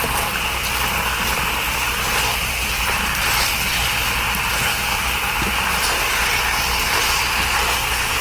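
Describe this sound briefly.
Pork and kimchi stir-fry sizzling on a cast-iron cauldron lid as it is turned with wooden spatulas, over a steady low hum.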